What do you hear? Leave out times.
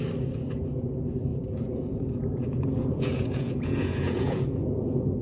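Snow shovels scraping and pushing snow across a paved path, in several separate strokes over a steady low rumble.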